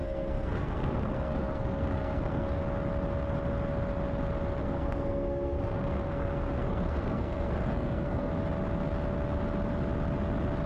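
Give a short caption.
Yamaha R1's inline-four engine running at a steady highway cruise, under heavy wind rush over the microphone.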